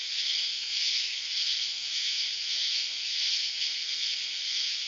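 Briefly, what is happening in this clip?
A chorus of night insects.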